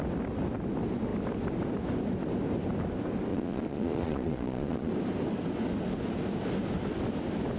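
Steady running rumble of a steam train's passenger coach moving along the track, heard from an open window with wind on the microphone.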